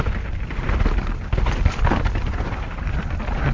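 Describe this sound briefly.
Mountain bike rolling down a steep rocky trail: tyres crunching over loose stone and gravel, with frequent knocks and rattles from the bike, over a steady low wind rumble on the camera's microphone.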